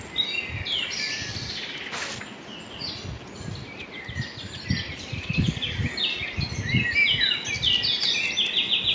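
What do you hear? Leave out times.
Small birds chirping and singing, with a few sharp knocks of a chef's knife cutting through bacon onto an end-grain wooden cutting board.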